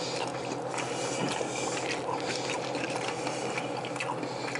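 A person chewing a bite of sausage patty with truffle zest: scattered small wet mouth clicks over a steady low background hum.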